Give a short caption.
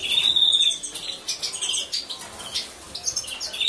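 Caged European goldfinches calling and twittering.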